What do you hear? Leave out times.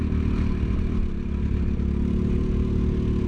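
Go-kart engine running at speed through a lap, its pitch rising and falling with the revs as the kart accelerates out of corners and slows into them, over a steady low rumble.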